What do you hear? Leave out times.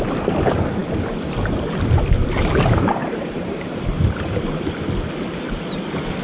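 River water rushing and splashing around a moving kayak, with scattered small splashes.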